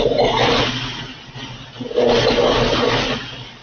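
Two rasping, gurgling bursts of noise, each over a second long, coming through a video-call participant's microphone. The sound is like someone cutting something, or like heavy phlegm.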